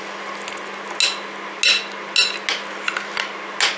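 Metal spoon clinking against a plate as it stirs star-shaped cereal in milk: several sharp clinks, irregularly spaced, starting about a second in, over a steady low hum.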